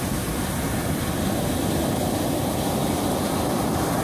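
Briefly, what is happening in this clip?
Small waves breaking on a sandy beach and washing up the shore.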